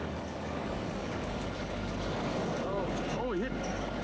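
Steady rushing outdoor background noise. About three seconds in, a person's voice exclaims, its pitch sweeping down and back up.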